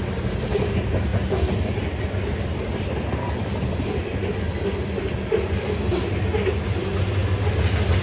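Freight train tank cars rolling past close by: a steady rumble of steel wheels on rail with clickety-clack over the rail joints and an occasional faint wheel squeal.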